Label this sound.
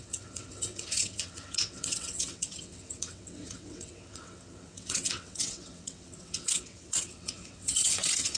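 handcuffs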